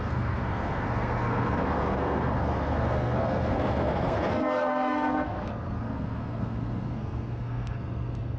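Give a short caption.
Heavy trucks and cars driving past on a road, with diesel engines and tyre noise.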